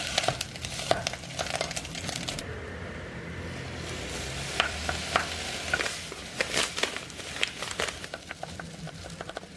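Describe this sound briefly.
Ham, egg and rice frying in a small nonstick electric cooking pot: a steady sizzle with many quick clicks and scrapes of a utensil stirring the food against the pot.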